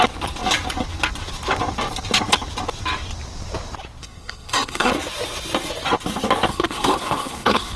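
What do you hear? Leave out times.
Old gasket being peeled and pulled off the flange of a transmission oil pan: irregular rubbing, scraping and squeaky handling noises with several sharp clicks.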